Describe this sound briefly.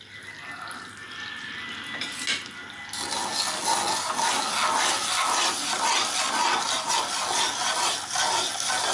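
Wooden spatula stirring undissolved granulated sugar and a little water in a non-stick kadai: a steady gritty scraping of sugar grains against the pan.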